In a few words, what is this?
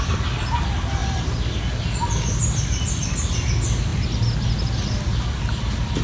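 bird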